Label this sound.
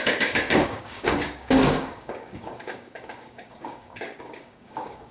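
dog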